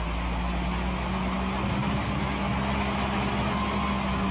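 Truck engine running with a steady low hum, under an even hiss.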